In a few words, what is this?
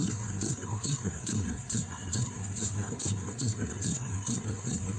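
kitten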